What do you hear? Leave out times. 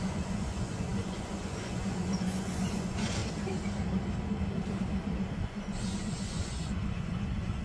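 Railway carriages rolling past over a timber trestle, their wheels on the rails giving a steady heavy rumble. Over it come spells of high squealing from the wheels.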